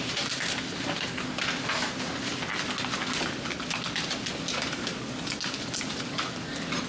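A sheet of paper being folded and creased by hand, crinkling and rustling in quick, irregular clicks.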